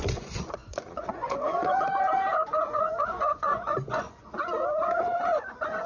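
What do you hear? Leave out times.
Hens calling loudly in long, wavering runs of clucks.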